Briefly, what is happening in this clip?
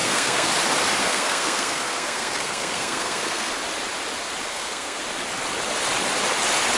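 Ocean waves.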